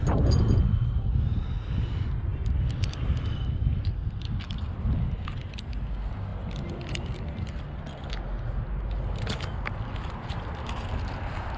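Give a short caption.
Metal climbing hardware clinking and jingling, and gear scraping and rustling against a date palm's rough trunk and dry frond bases, as a climber works his way down on a flipline. Under it runs a steady low rumble.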